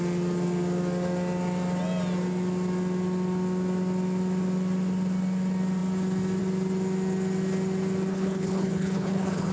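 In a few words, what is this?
wood chipper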